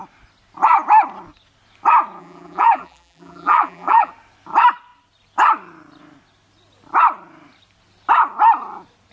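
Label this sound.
dog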